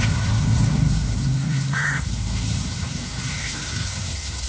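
Crows cawing a few short times, the clearest caw about two seconds in, over a steady low rumble.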